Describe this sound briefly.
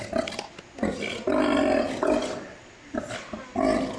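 Sea lion barking with loud, drawn-out calls.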